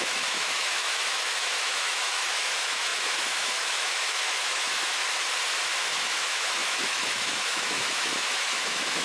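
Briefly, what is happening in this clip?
Steady, even rushing of running water, as from a mountain torrent, with no other sound standing out.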